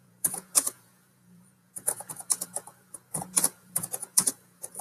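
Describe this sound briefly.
Typing on a computer keyboard.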